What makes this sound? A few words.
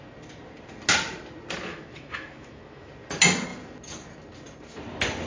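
dishes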